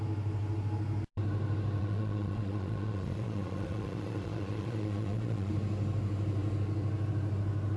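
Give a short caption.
Steady drone of a Diamond DA42 Twin Star's two propeller engines in flight, heard inside the cabin.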